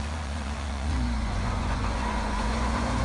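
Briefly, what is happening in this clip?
Komatsu D20P bulldozer's diesel engine working, its pitch rising and falling repeatedly as the load changes, with a few sharp metallic clanks.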